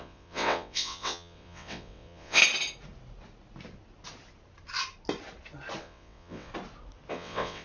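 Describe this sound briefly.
Irregular metallic clinks and knocks of steel parts being handled on a steel stand.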